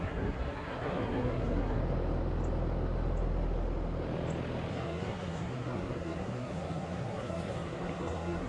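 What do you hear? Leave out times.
Two 2010 Trane XB14 heat pump outdoor units running in heat mode: condenser fans and compressors running steadily with a low hum.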